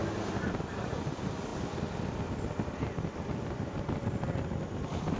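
Fire engine's diesel engine running with road noise, a steady low drone under a faint high whine that slides slowly down in pitch.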